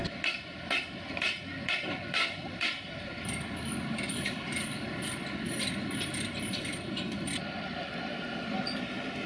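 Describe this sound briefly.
Heavy-haulage work site: steady machinery running, with workers' voices.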